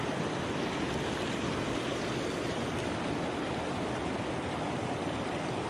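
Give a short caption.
Creek water rushing over rocks in a small cascade close by.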